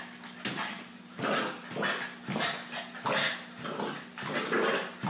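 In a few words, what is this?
dog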